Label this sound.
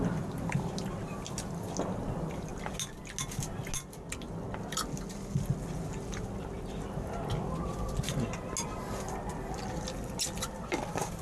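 rooster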